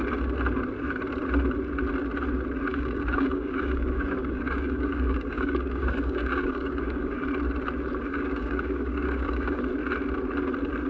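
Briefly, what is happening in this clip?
Steady hum of a small motor vehicle moving at low speed, with low wind rumble on the microphone.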